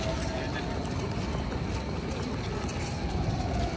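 Busy city-square ambience: a steady low rumble with a faint steady hum above it.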